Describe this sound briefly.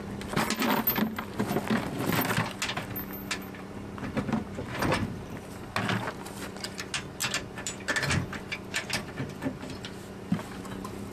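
Metal trailer safety chains clinking and rattling, with knocks and scrapes as the boat trailer's tongue is handled.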